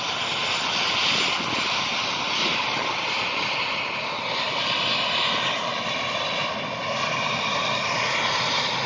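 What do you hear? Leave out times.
Mil Mi-17 helicopter's twin turboshaft engines spooling up during start.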